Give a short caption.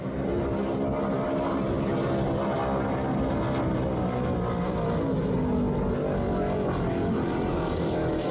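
Offshore racing powerboat's engines running at high speed: a loud, steady engine drone as the boat passes, with the rush of its wake and spray.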